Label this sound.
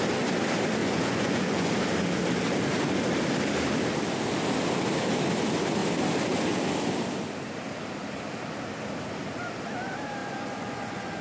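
rain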